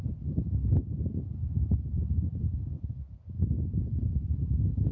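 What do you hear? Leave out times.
Wind buffeting the camera microphone, a heavy, gusting rumble, with a few sharp knocks through it.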